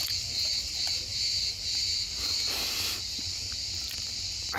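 Insects chirping in a high, pulsing rhythm, about two pulses a second. Near the end there is a sudden loud thump and rustle.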